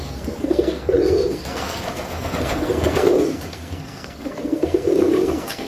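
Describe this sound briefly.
Domestic fancy pigeons cooing: a series of soft, low coos.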